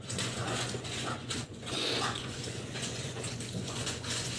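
People eating fast food at a table: paper wrappers rustling, chewing and sipping through straws, with a short louder burst about two seconds in, over a low steady hum.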